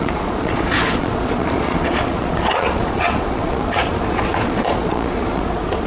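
Scattered light clicks and taps from small graphics-card parts being handled, the loudest a couple of clicks about two and a half seconds in.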